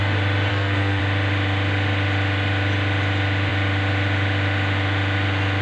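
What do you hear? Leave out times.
Toyota Innova's engine running at raised, held revs, heard at the exhaust.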